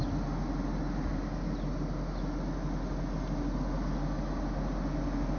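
1997 Jaguar XK8's 4.0-litre V8 idling steadily.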